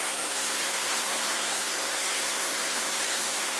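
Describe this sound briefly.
Steady, loud rush of water pouring down a dam's concrete spillway.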